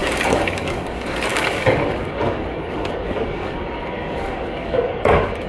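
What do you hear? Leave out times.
Dry brushwood branches rustling and knocking as they are pulled from a pile.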